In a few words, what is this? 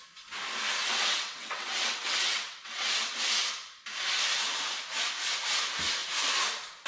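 wood sanding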